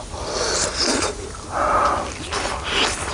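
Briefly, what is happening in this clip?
A person eating a very hot piece of charcoal-grilled pork skin: three short breathy huffs of air out of the mouth against the heat, with small chewing clicks in between.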